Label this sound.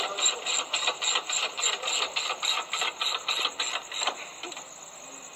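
clicking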